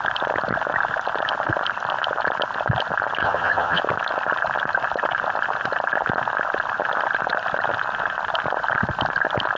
Anykščiai, Lithuania, river underwater
hydrophones in river's flora
Anykščių rajono savivaldybė, Utenos apskritis, Lietuva, 1 August